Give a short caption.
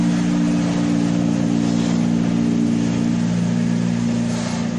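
Paper egg tray production line machinery running: a loud, steady hum.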